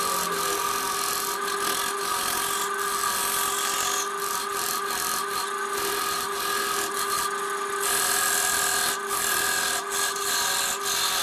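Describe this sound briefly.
A turning tool cutting into a large wood blank spinning on a lathe gives a continuous scraping, shaving noise that swells and eases with the cut. Under it runs the lathe motor's steady hum.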